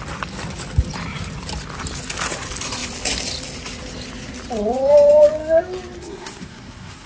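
Dogs' paws scuffing and crunching on loose gravel, with rustling and small clicks. About four and a half seconds in comes a drawn-out vocal sound lasting just over a second that dips and then rises in pitch.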